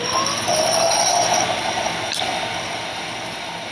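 ACE handheld heat gun running faintly as it blows hot air over paper to dry it, with a whine that rises in pitch during the first second, then settles and fades. A single sharp click comes a little over two seconds in.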